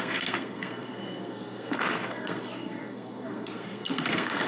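Light clicks and taps of small hard objects being handled. They come in short clusters: near the start, about two seconds in, and a longer run near the end.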